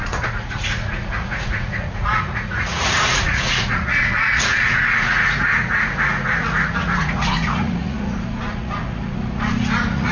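Domestic ducks quacking in rapid runs of short calls, loudest in the middle.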